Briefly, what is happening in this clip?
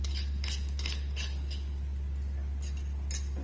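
Stone roller scraping back and forth on a flat stone grinding slab (sil-batta), grinding wet raw-mango and mint paste for chutney.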